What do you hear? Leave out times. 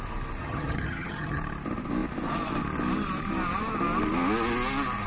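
Dirt bike engine heard from on board while riding, revving up and dropping back again and again as the rider opens and closes the throttle around the track.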